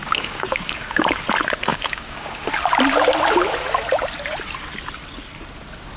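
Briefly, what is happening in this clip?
Slushy sea ice (sludge and pancake ice) lapping at the shore.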